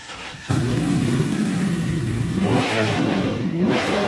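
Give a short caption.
A motorcycle engine.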